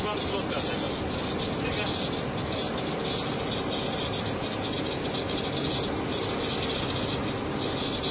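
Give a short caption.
Mobile crane's diesel engine and road noise heard from inside the cab while it drives at speed.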